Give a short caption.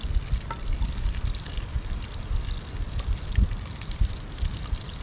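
Butter and Brussels sprouts sizzling in a cast-iron skillet over a campfire, a steady hiss with scattered crackles, and a few soft knocks of a knife cutting sprouts on a wooden board.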